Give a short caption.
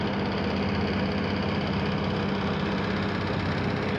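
An engine running steadily at a constant speed, loud and close, with a steady low hum that does not change.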